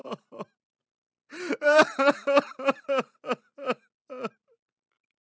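A woman laughing in short rhythmic "ha" pulses: a few at first, then after a pause a longer run of about ten that stops near the end.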